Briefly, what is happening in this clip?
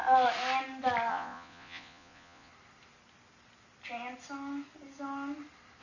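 A person's voice making short wordless hums.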